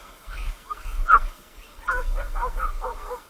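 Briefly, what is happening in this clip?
Several dogs barking excitedly in rapid clusters of short barks, pausing now and then before starting again, with a low rumble underneath at times.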